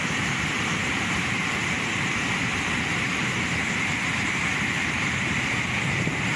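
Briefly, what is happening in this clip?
Muddy flash-flood torrent rushing past, a loud, steady rush of water.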